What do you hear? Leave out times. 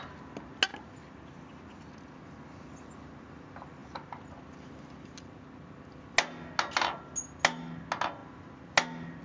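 Ball-peen hammer striking a seal driver to tap a new rear axle seal into the axle housing bore of a Ford F100: sharp metal-on-metal taps, each with a short ring. Several spaced taps come first.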